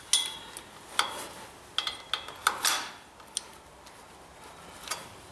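Steel wrenches clicking and clinking against a nut and bolt as a locknut is tightened on a Ford 800 tractor's clutch pedal stop adjusting screw. The clicks are sharp and irregularly spaced, about eight or nine of them, some with a short metallic ring.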